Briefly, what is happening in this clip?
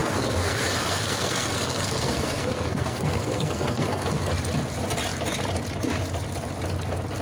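Concrete mixer running steadily while its tilted drum pours wet concrete into a metal tray.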